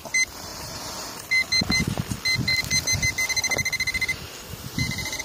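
Metal-detecting pinpointer probe beeping in a dug hole: short high beeps in small groups that quicken into a fast run about three and a half seconds in as the tip closes on a buried piece of aluminium, with dirt scraping under it.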